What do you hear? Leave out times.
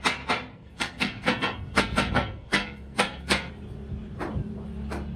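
Hammer blows on a steel truck wheel rim held on a lathe.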